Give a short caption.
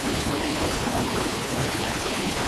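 Steady rushing hiss of falling water from small forest waterfalls and a cascade pouring over boulders.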